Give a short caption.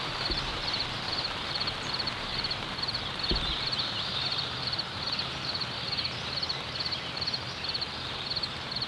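Outdoor field ambience.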